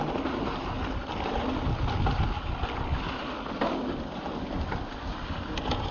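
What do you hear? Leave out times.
A mountain bike rolling over a dirt trail: steady tyre rumble with scattered knocks and rattles from bumps, and wind buffeting the microphone.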